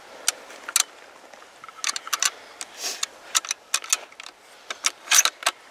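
Metallic clicks and clinks of a scoped bolt-action rifle being handled and loaded, a cartridge pushed into the open action, in irregular single clicks and quick pairs, with the loudest, slightly longer clack about five seconds in.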